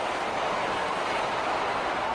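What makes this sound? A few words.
road traffic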